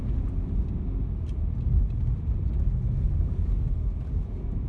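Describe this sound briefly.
BMW 320d's two-litre four-cylinder turbodiesel running under load as the car drives through snow, heard from inside the cabin: a low rumble that swells and eases with the throttle. A few sharp clicks sound over it.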